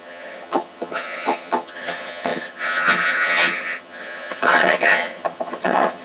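A man breathing heavily and wheezily while bent over close work, with a few light clicks of a screwdriver on a wall switch and its mounting screws. A short, louder noise comes near the end.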